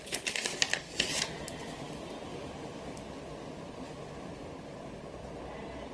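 Small plastic drill-pen tips being handled, giving a handful of light clicks and taps in the first second and a half, then a steady faint hiss.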